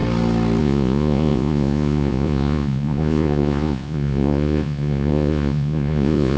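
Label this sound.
ATV engine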